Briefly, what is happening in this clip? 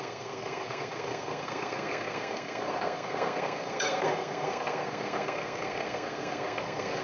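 Hand-cranked model walking-beam mechanism running steadily, its roller chain and gears turning.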